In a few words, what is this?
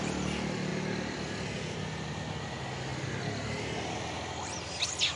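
vehicle engine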